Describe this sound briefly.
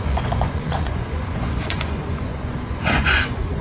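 Kitchen knife slicing a red chili pepper into rings on a wooden cutting board.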